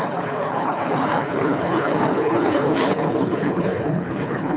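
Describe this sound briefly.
Lockheed Martin F-22 Raptor's twin Pratt & Whitney F119 turbofan engines making a steady, loud jet rumble as the fighter flies display manoeuvres.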